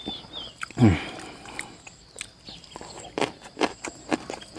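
Close-up mouth sounds of a man chewing a mouthful of minced fish laab: wet smacking and crisp clicks, several a second, from about two and a half seconds in. About half a second in there is a single loud falling sound, just after a short high squeak.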